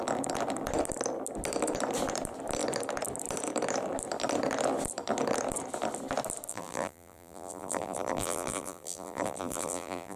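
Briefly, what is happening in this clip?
Glass marbles rolling and clattering through the grooved channels and drop holes of a wooden Cuboro marble run, a dense stream of clicks and rolling rattle.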